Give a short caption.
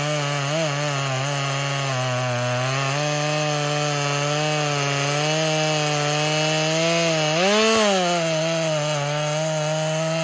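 Dolmar PS-7300 two-stroke chainsaw cutting through a large log, the engine held steady under load in the cut, with its pitch rising sharply several times as the chain revs free and dropping again as it bites back into the wood.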